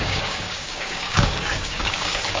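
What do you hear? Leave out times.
Scattered knocks and clatter of kitchen handling.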